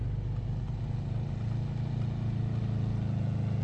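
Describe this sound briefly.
Vehicle engines running while driving, in separate clips joined by hard cuts.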